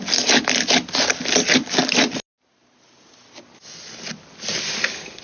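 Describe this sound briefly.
Slime kneaded, squeezed and stretched by hand, giving dense crackling clicks and pops as trapped air pockets burst.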